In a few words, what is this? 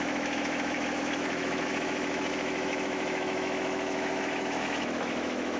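tractor engine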